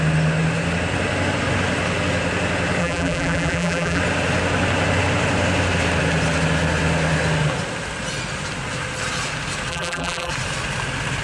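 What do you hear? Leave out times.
Pickup truck's engine running at low speed while it tows a heavy old truck.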